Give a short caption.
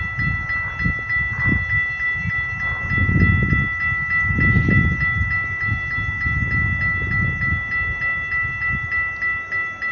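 Railroad crossing warning bell ringing steadily at an even rhythm, over irregular low rumbling.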